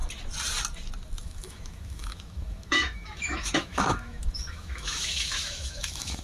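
Ripe palmyra palm fruit being stripped by hand: scratchy rustling and tearing of its fibrous pulp, with a few sharper clicks about two and a half to four seconds in.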